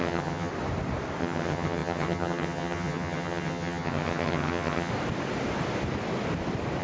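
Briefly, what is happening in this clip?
Pacific Ocean surf washing steadily onto the beach, a continuous rushing noise with no single crash standing out, with some wind on the microphone.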